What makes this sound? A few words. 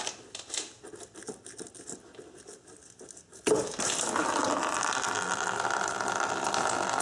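washer fluid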